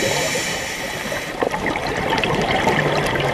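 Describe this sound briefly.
Underwater sound through an action camera's housing: a steady muffled wash of water noise.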